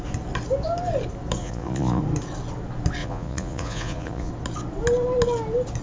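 Metal spoon stirring a thick, creamy avocado mixture in a ceramic bowl, with light, irregular clicks and taps of the spoon against the bowl.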